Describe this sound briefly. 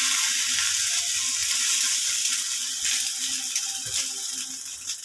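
Egg-and-sardine omelette frying in hot oil in a nonstick pan: a steady sizzle that swells and eases a few times.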